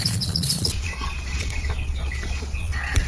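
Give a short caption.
Outdoor ambience with a faint, rapidly pulsing high chirp over a low steady hum.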